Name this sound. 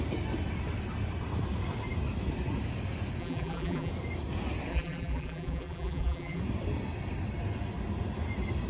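freight train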